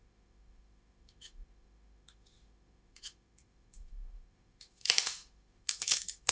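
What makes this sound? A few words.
hand handling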